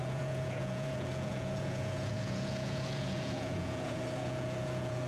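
Off-road buggy's engine held at high, steady revs as it climbs out of a muddy water pit, with the revs starting to drop right at the end.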